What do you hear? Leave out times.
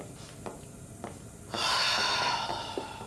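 Kitchen work sounds: scattered clinks and knocks of a utensil against pots and dishes, and a knife on a cutting board.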